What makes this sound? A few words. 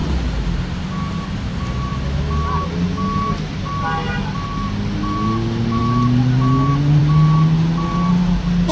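reversing alarm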